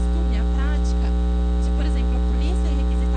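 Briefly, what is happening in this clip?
Loud, steady electrical hum with a ladder of overtones. Faint, indistinct voices sit underneath it.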